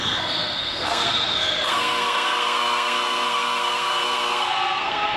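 Arena buzzer sounding once, a single steady blare lasting about three seconds, starting about two seconds in.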